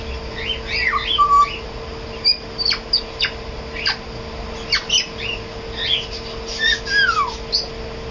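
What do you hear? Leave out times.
African grey parrot making scattered short whistles that slide up and down in pitch, chirps and sharp clicks.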